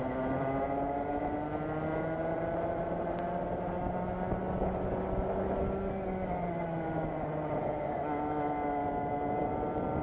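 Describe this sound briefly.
Rotax Max 125 EVO single-cylinder two-stroke kart engine at racing speed, heard from onboard. Its revs repeatedly climb in long rising whines and drop sharply, over and over, as the kart accelerates out of corners and brakes into the next.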